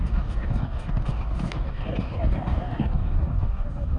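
Racehorses' hooves thudding on a sand track, many quick, irregular hoofbeats.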